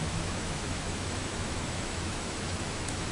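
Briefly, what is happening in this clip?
Steady, even hiss of room tone and recording noise, with a faint low hum and no distinct events.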